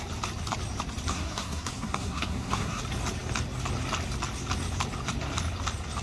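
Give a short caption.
Carriage horse's hooves clip-clopping steadily on a paved road as it pulls a horse-drawn carriage.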